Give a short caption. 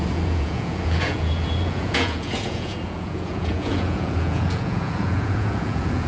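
Road traffic: vehicle engines running.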